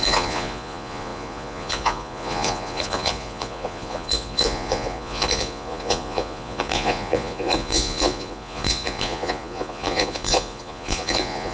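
A spanner clicking and clinking against a bolt and housing as it is worked loose: a string of short, sharp metal clicks at irregular spacing, a few every second.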